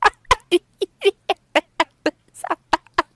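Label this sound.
laughter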